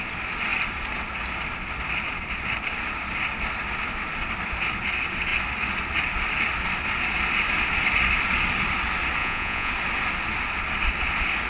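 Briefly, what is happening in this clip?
Steady wind rush on the microphone and the rumble of bicycle tyres rolling on asphalt, heard from a camera moving with a riding cyclist, with a few brief knocks.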